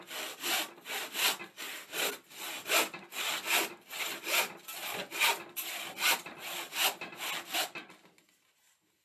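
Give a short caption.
Hand saw cutting through a wooden board in steady back-and-forth strokes.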